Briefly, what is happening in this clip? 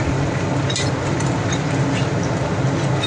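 Mysore bondas deep-frying in hot oil in a pan.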